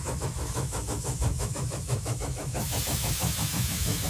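Engine-like mechanical running with a rapid, even beat, joined about three seconds in by a loud hiss that carries on.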